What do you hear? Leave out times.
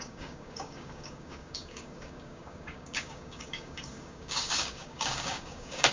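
A person chewing and crunching toasted garlic bread.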